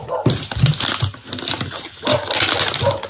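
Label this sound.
candy wrapper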